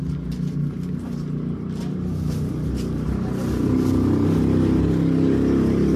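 A motor vehicle's engine running steadily with a low hum, growing louder about four seconds in.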